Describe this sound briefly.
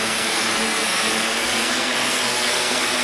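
John Deere alcohol-burning super stock pulling tractor's turbocharged engine running loud at full power under load while it drags the pulling sled.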